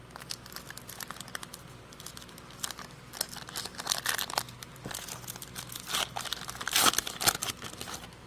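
Foil wrapper of a Panini Prizm basketball bonus pack crinkling and tearing as it is worked open by hand, the loudest rips about seven seconds in; the crackling stops near the end.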